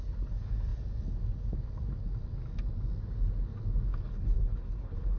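Low, steady rumble of a car heard from inside the cabin.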